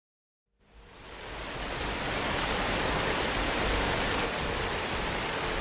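Rushing water of a waterfall, a steady roar with a deep low rumble, fading in about half a second in and holding steady.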